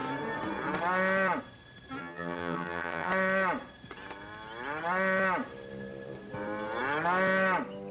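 Cattle mooing: four long moos about two seconds apart, each rising and then falling in pitch.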